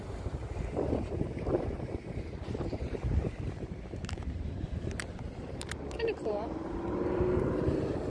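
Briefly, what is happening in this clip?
Wind buffeting the microphone.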